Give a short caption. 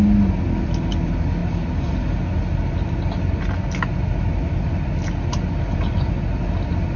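A person chewing and biting into a churro egg wrap, with scattered small crunchy clicks, over the steady low rumble inside a car.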